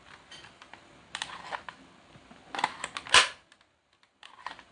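Plastic clicks and rattles of a spring airsoft rifle's magazine release being pressed and the plastic magazine being worked out of the magazine well, with one sharp click about three seconds in.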